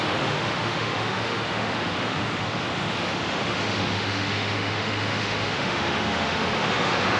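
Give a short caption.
A steady rushing noise of moving air or road, unchanging all through, with a faint low hum underneath.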